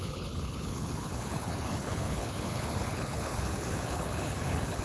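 Steady rushing of a small waterfall pouring over rock, with wind buffeting the microphone.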